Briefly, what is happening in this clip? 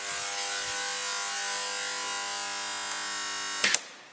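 Electrical mains hum and buzz from a home-built control panel with contactors and a ballast.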